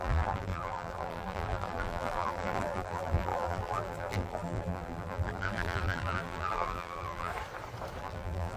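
Vehicle driving slowly over a rough, broken mountain road: a steady low rumble of engine and tyres with wind buffeting the microphone, and one short knock about three seconds in.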